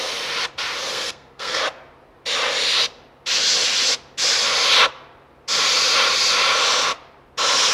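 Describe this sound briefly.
Siphon-feed airbrush spraying thinned ink.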